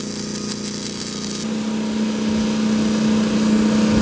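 Hobart Handler 210 MVP MIG welder running 0.030 flux-core wire on 3/16-inch steel: the arc crackles and hisses for about a second and a half while a bead is laid, then cuts off suddenly when the trigger is released. A steady low hum continues underneath.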